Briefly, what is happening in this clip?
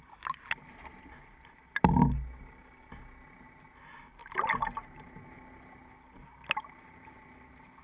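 Underwater sound: a steady low hum with scattered sharp clicks and knocks, and four loud low rushes of water.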